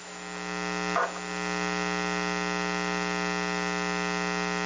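Steady electrical mains hum, a buzzing drone with many evenly spaced overtones, swelling over the first couple of seconds and then holding level. A brief soft sound breaks in about a second in.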